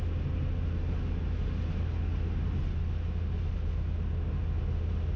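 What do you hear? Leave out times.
Cabin sound of a 1990 BMW E30 M3's four-cylinder engine cruising steadily.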